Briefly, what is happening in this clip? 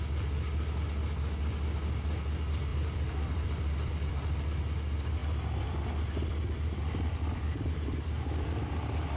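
Big-block Chevrolet V8 in a lifted mud truck idling with a deep, steady rumble for a long stretch.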